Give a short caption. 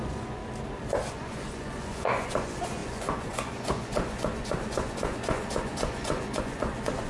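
Chef's knife finely chopping red onion on a plastic cutting board. A couple of separate knocks come first.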